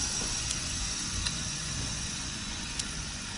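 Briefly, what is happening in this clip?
Steady hiss of refrigerant rushing through the service valve into the evacuated air-conditioner system as charging begins, easing slightly as it goes, with a few faint ticks.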